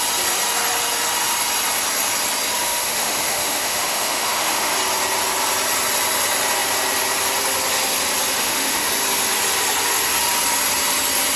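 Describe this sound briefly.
Homemade sawmill's blade sawing lengthwise through a thick plank of red wood: a steady, unbroken run of motor and blade noise with the rasp of the cut.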